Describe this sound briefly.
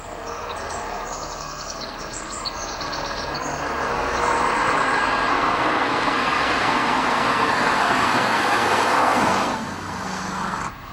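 BMW Z4 M Coupé's 3.2-litre straight-six engine and tyre noise as the car drives by at speed.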